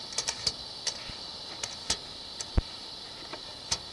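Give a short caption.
Steady hiss with scattered sharp clicks and knocks as a sewer inspection camera's push cable is fed along a drain pipe.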